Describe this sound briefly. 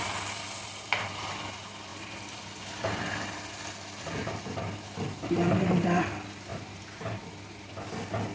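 Yogurt-marinated chicken and onions sizzling in a nonstick pan while a wooden spatula stirs and scrapes through them.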